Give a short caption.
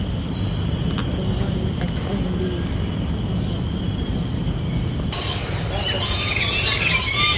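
A steady background hum.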